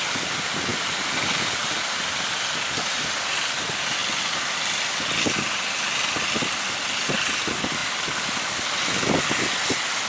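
Steady rush of breaking sea surf, with wind buffeting the microphone in several short gusts, most of them near the end.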